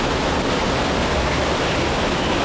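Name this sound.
river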